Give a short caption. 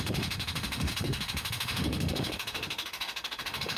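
Steady machine noise with a fast, even pulsing, from machinery running around a parked airliner, with uneven low rumbles underneath.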